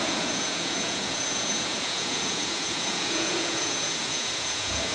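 Steady rushing background noise with a faint high whine running through it, like a running fan or distant machinery.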